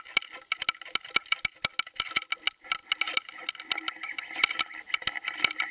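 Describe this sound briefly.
Water rushing over a Spydro underwater fishing camera towed on the line, with a steady hum of several tones and constant small clicks and knocks.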